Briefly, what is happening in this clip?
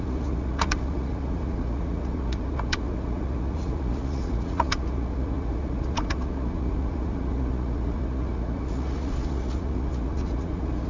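Steady low hum of the Citroën DS5's 180 hp BlueHDi four-cylinder diesel, heard inside the cabin.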